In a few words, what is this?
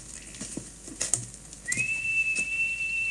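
whistle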